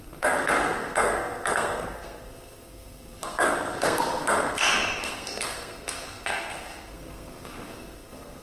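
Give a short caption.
A table tennis ball clicking back and forth off rackets and the table in several rallies.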